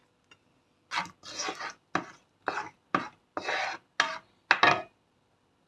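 A plastic spatula scraping and pushing onion and garlic around a non-stick frying pan: about eight short scratchy strokes, roughly two a second. Frying sizzle starts right at the end.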